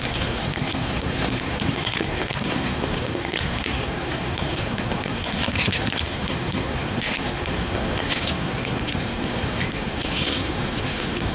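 Tissue foil crinkling and crackling faintly as fingers pinch and fold it: scattered soft clicks and short rustles, a few sharper ones about two and three and a half seconds in.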